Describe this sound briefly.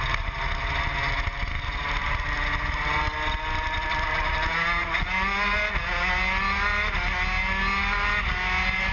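Yamaha TZ250 two-stroke racing engine of a superkart at full race pace, heard on board, its pitch climbing and dropping again and again as it accelerates and slows, over steady wind noise.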